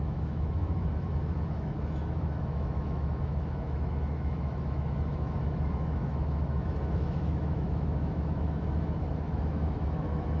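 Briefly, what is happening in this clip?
City transit bus under way, heard from inside the cabin.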